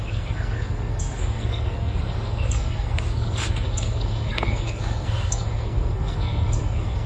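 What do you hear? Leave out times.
Norfolk Southern freight train approaching in the distance: a low rumble that grows slowly louder.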